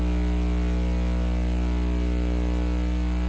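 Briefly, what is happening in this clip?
Steady electrical mains hum.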